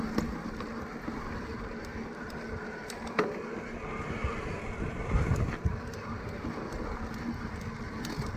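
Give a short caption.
An electric mountain bike being ridden, with a steady hum, rough wind noise on the microphone, and scattered sharp knocks and rattles from the bike over bumps.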